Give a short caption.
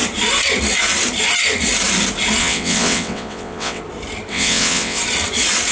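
Hacksaw sawing through a ferrocerium (ferro) rod clamped in a vise, in quick back-and-forth strokes.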